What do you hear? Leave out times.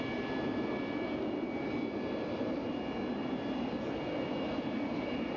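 Four-engine VC-137 (Boeing 707) jet on its takeoff roll at full thrust and climbing away, a loud, steady engine roar throughout.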